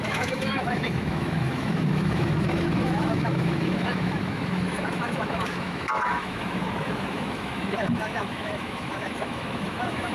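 Boom truck engine running steadily, with a sharp metallic clank about five and a half seconds in and a duller thump about two seconds later.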